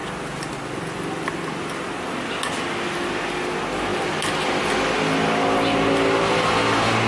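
A small fork mashing banana in a bowl, with two sharp clicks of the fork against the bowl, over a steady engine-like hum that grows louder toward the end.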